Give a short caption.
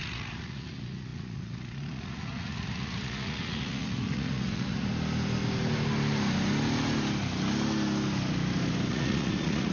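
ATV engines running, one revving as it is ridden across snow.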